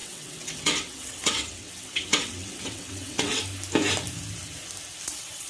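Batter-coated shrimp deep-frying in hot oil in a wok: a steady sizzle with sharp crackles every half second to a second.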